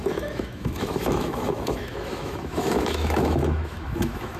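Wiring harness being handled in a cardboard box: bundles of rubber-sheathed cable rustling and slapping against the cardboard, with irregular clicks from the plastic connectors.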